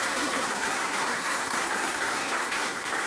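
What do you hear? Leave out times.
Audience applauding, a dense, even patter of many hands clapping.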